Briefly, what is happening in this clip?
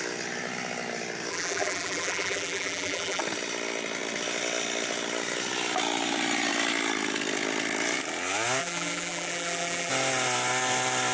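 Stihl two-stroke chainsaw revving up and cutting into fir, its engine pitch dipping and recovering under load.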